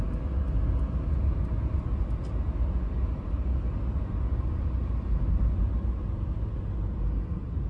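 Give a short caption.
Steady low rumble of a moving car heard from inside the cabin.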